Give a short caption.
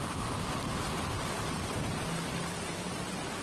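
Heavy rain pouring down steadily, a dense, even hiss. A few brief low rumbles rise under it.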